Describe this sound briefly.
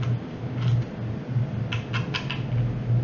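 Light, irregular clicks and taps of a precision Torx screwdriver and small screws on a RED Epic camera's metal chassis as it is taken apart, over a steady low hum.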